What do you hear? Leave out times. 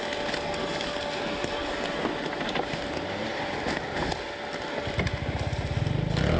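Dry branches and brush cracking and snapping around a dirt bike, its engine running steadily underneath.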